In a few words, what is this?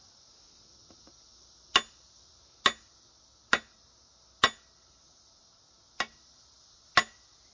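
hammer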